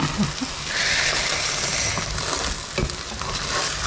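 Egg omelette and bread frying in butter in a nonstick pan, a steady sizzle that grows louder about a second in. A single sharp tap sounds about three seconds in.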